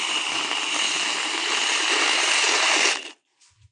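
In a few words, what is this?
whipped cream dispenser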